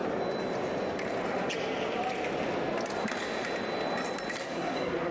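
Foil blades clinking together and fencers' shoes striking the metal piste, a cluster of sharp clicks and clinks from about a second and a half to four and a half seconds in, over a steady murmur of voices in a large hall.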